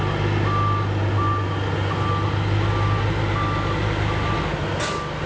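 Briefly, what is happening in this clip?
Diesel dump truck running and manoeuvring, its back-up alarm beeping steadily throughout.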